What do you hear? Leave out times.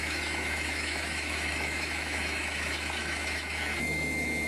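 Truck-mounted borewell drilling rig running, its engine and machinery making a loud, steady drone with a steady high whine over it.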